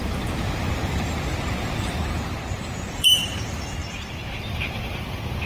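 A bird gives one sharp, loud, high chirp about three seconds in, with a few faint chirps now and then, over a steady low outdoor background noise.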